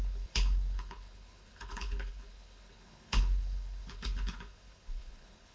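Typing on a computer keyboard in short bursts of keystrokes, with brief pauses between them.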